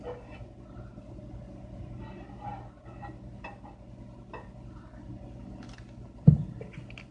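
Steady low appliance-like hum with a few light clicks and knocks. Near the end come two loud bumps, about a second and a half apart, as the hand-held phone is knocked and moved.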